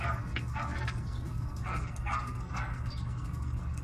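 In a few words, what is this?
yips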